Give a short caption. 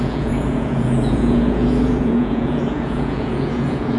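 Steady low background hum.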